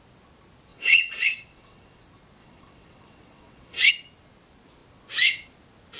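Handmade aluminium rock cavy (mocó) call blown by mouth, imitating the animal's call: six short, shrill squeaking whistles, as a pair, two single calls and another pair.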